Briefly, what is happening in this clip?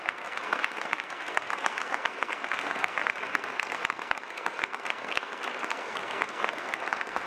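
Audience applauding, dense clapping that holds at a steady level throughout.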